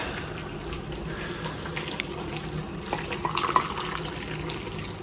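Hot water being poured and trickling into a container, faint, with a few light clicks of handling and a short louder clatter about three seconds in.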